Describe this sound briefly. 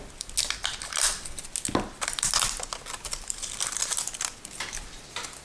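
Small clicks, taps and scrapes of AA batteries being pried and pulled out of a small plastic transistor radio's battery compartment with a folding knife blade and fingers.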